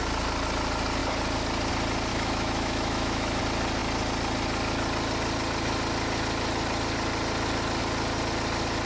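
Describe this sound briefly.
BMW N47 four-cylinder diesel engine idling steadily, with its clutch newly replaced to cure a shaking vibration at tick-over.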